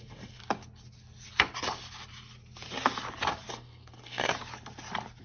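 Hardcover picture book being opened and its pages turned by hand: paper rustling and sliding, with a few sharp clicks from the cover and pages.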